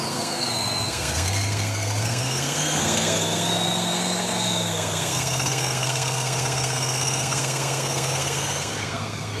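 Rock bouncer buggy's engine revving up about half a second in and then held at high revs under load, as the buggy strains stuck in a frozen mud hole with its winch line out; a faint high whine runs above the engine note. The revs ease near the end.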